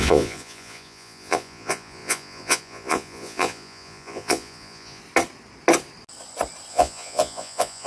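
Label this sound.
knocking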